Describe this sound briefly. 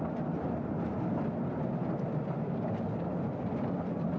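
Mine tramway cars running on rails through a tunnel: a steady rumble and clatter of the wheels.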